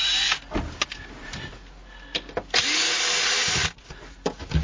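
Cordless drill/driver run in two short bursts, about half a second and then about a second, backing the screws out of a wooden access panel. The motor's pitch rises as each burst starts, and there are light clicks of handling between the bursts.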